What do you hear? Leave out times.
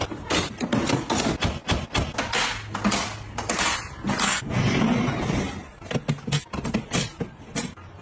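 Collapsible plastic storage boxes and cabinet panels being snapped open and handled: a busy run of clacks and knocks, thinning to scattered clicks and a few ringing clinks.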